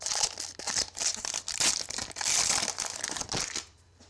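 Plastic trading-card pack wrapper crinkling in quick bursts as it is handled and opened, dying away about four seconds in.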